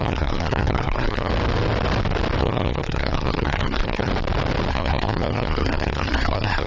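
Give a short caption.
Helicopter rotor and engine noise heard from inside the cabin during flight, loud and steady throughout, with wind buffeting the microphone. It is loud enough to run the recording close to full scale.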